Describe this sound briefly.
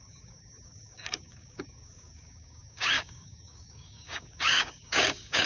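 Cordless drill driving screws into thin wooden trellis strips in short trigger bursts.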